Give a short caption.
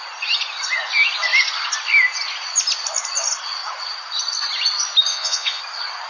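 Several songbirds chirping and singing in a busy, overlapping chorus of short calls and trills, over a steady thin high tone and a soft hiss.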